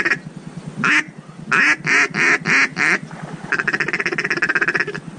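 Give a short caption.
Mallard duck call blown by a hunter: runs of fast, even feeding chuckles broken by single loud quacks.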